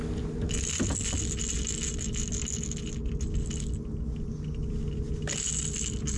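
Light metallic jingling and clicking in two spells, with a sharp knock about a second in, over a steady low hum.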